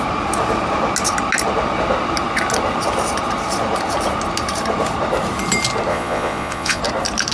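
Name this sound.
spray can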